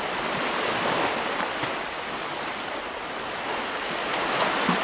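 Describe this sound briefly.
Baltic Sea waves breaking and washing up a sandy beach.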